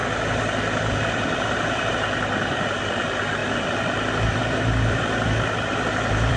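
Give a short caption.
Land Rover Defender engine running during a winch recovery through snow.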